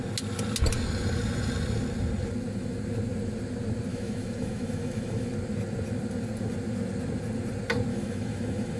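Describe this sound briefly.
Small cooking sounds.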